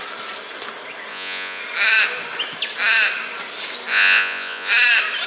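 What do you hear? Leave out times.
Crows cawing.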